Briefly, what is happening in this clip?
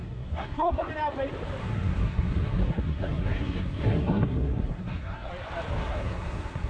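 Wind buffeting the microphone aboard a sailing racing catamaran, with water rushing past.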